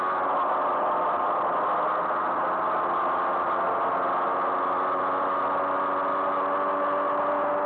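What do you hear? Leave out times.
A vintage two-stroke moped engine running under way, heard from the rider's own seat.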